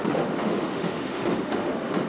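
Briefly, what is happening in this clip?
Fireworks going off in a dense, continuous run of bangs and crackles.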